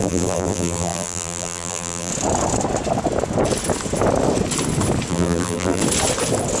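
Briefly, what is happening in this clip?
City bicycle rattling and clattering as it is ridden over a rough street, with a constant rush of road noise.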